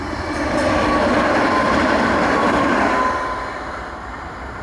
Soundscapes > Urban
The sound of a passing tram recorded on a phone in Tampere